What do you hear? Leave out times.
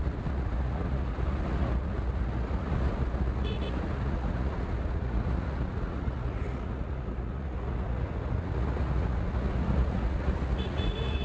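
Motorcycle riding along a road, heard from the bike.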